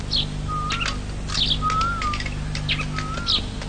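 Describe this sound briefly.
Birds calling.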